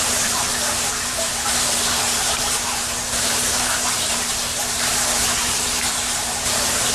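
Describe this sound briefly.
Aquarium water bubbling and splashing steadily from its filtration and aeration, with a steady low hum beneath.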